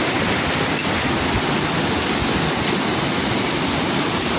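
Steady, even rushing of a shallow river flowing over rocks, with a single light click about half a second in.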